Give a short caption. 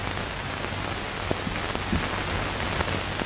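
Steady hiss and a low hum from an old film soundtrack, with a few scattered clicks and pops.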